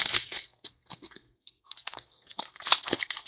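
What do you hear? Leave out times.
Foil wrapper of a trading-card pack crinkling and tearing as it is pulled open by hand, in three spells of crackling.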